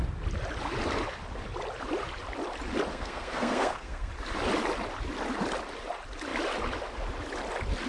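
Small river waves lapping on a sandy shore, a soft wash about once a second, with wind rumbling on the microphone.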